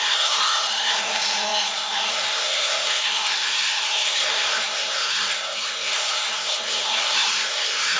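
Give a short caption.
Handheld corded rotary tool cutting into plywood: a loud motor whine with a hiss of cutting, its pitch sagging and recovering as the bit is pushed through the wood.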